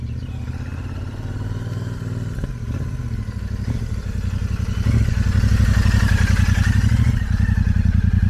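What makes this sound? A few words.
motorcycle engine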